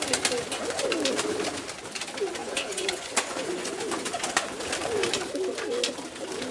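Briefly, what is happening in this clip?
Many Macedonian Donek pigeons cooing at once, a continuous overlapping chorus of wavering low calls.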